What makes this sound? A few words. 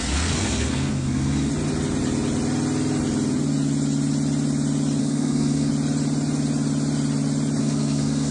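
car engine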